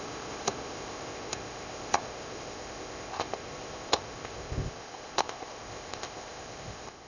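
Steady rustling hiss with scattered sharp ticks as tall meadow grass brushes against a handheld camera, with one short low thump about four and a half seconds in. The hiss drops suddenly near the end.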